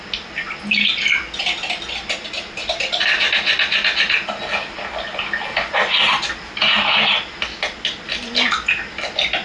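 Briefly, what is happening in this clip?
Kitchen handling sounds from a cooking video heard through a television's speaker: bowls and utensils clinking and tapping in short clusters, with scattered single ticks.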